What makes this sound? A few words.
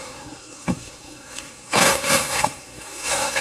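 crunching strokes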